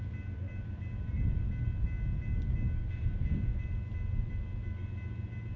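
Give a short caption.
Approaching diesel locomotive, a BNSF GE ES44DC, with its engine's low rumble growing steadily louder as the train closes in.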